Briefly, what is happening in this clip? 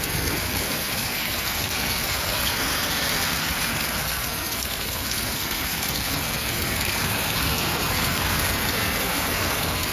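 Hailstorm: hail mixed with rain pattering steadily and densely on the ground and patio.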